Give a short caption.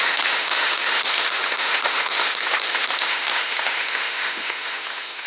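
Audience applauding: a dense patter of many hands clapping.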